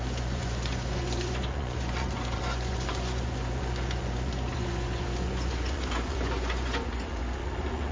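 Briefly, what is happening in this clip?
Kubota KH-040 mini excavator's diesel engine running steadily while its bucket digs and pushes into a brush pile, with branches cracking and snapping throughout.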